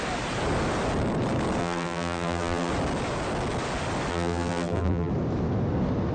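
Steady, loud rushing noise from the collapse of the Supertech twin towers in a controlled demolition and the spreading debris. About four and a half seconds in, the high hiss drops away and a duller rumble remains.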